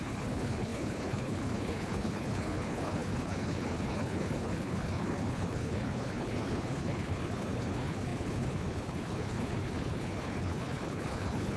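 Rough, churning sea: a steady wash of breaking surf with no pauses between waves.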